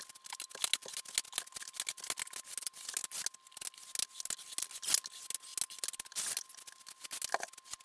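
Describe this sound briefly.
Steel drywall taping knife scraping joint compound onto drywall over the screw heads: a dense, irregular run of scrapes and clicks.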